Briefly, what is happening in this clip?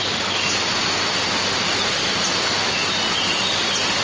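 Tropical forest ambience.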